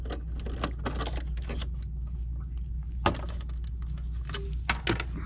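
Small plastic-and-metal clicks and knocks as a sewing machine's snap-on presser foot is released and lifted off, with two sharper clicks about three and five seconds in, over a steady low hum.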